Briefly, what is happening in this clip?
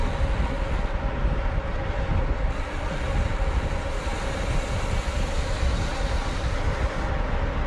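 Steady wind rush over the microphone of a camera on a racing bicycle at speed, with a faint steady hum underneath.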